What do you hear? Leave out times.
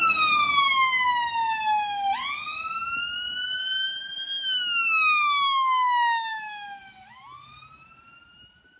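Emergency vehicle siren on a slow wail.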